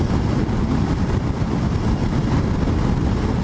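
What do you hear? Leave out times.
Motorbike riding in traffic, heard from the rider's camera.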